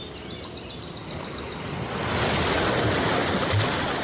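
A whooshing swell of noise, like a wave or a gust, that builds about two seconds in, peaks and fades away, with a short low thump near the end.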